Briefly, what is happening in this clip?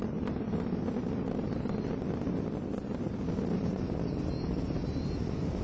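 Space Shuttle Discovery's solid rocket boosters and main engines during ascent: a steady low rumble with a fine crackle.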